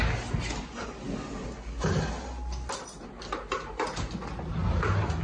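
Scattered clicks, knocks and rustling as a golden retriever on a retractable leash shifts and scrabbles about at the front door.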